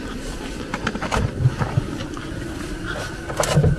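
Handling sounds at a camping kitchen and fridge: one sharp click about one and a half seconds in, then a few softer knocks and clicks near the end.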